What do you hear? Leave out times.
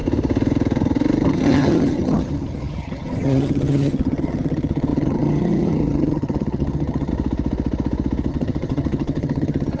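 Dirt bike engine heard from on the bike while riding, running throughout, with the revs rising and falling several times as the throttle is opened and closed.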